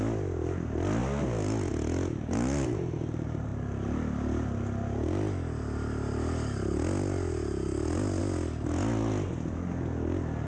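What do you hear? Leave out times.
Off-road race engine run hard, revving up and down continually with throttle and gear changes, and scattered knocks and clatter from the machine over rough ground.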